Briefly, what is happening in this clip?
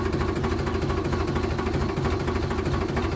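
Small motor of a toy-scale machine running steadily, with a fast, even beat.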